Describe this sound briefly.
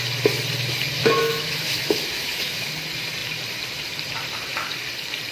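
Tomatoes and ginger-garlic paste sizzling steadily in hot oil as they are stirred.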